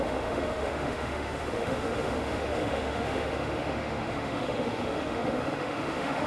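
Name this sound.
tractor engine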